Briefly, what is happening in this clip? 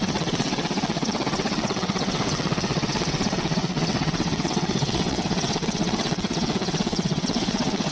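Indian Air Force Mi-17 helicopter hovering low and coming down to land, its rotors and turbine engines running loud and steady.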